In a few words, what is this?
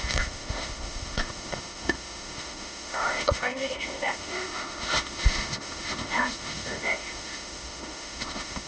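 knock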